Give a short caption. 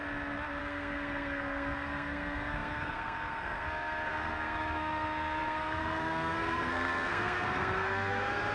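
Suzuki GSX-R600 K4 inline-four engine heard from onboard at speed, its revs rising and falling through the corners.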